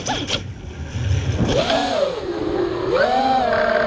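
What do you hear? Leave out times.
FPV quadcopter's electric motors and propellers whining as picked up by the onboard camera's microphone, the pitch rising and falling in steps with throttle changes.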